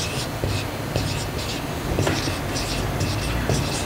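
Marker writing on a whiteboard: a series of short, faint strokes as figures are written.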